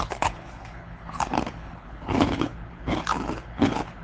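Crunchy baked cheese crisps being bitten and chewed: a quick run of sharp crunches at the start, then intermittent crunching chews.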